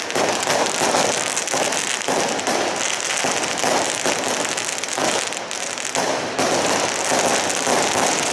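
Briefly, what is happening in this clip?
Aerial fireworks display.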